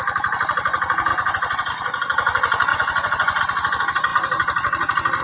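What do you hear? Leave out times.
Quick G600 two-wheel hand tractor's single-cylinder diesel engine running steadily while it ploughs a flooded rice paddy. It grows gradually louder as the tractor comes closer.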